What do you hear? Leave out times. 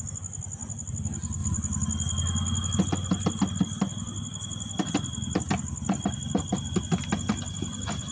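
Crickets trilling steadily.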